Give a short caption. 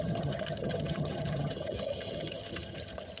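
Scuba diver breathing through a regulator underwater.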